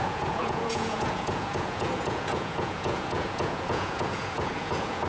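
Steady rhythmic striking, about three to four sharp blows a second, as a hand tool beats on the pork.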